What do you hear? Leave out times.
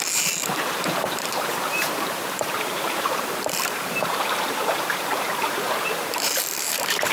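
Flowing spring-creek water lapping close by.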